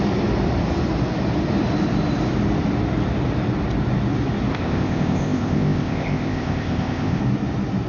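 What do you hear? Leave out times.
MTR M-Train electric multiple unit running into the station from the tunnel.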